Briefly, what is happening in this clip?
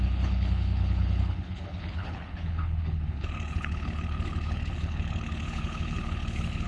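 Pickup truck's diesel engine running steadily as it hauls and backs a dump trailer. Later a steady whine joins it, from the dump trailer's hydraulic lift raising the bed.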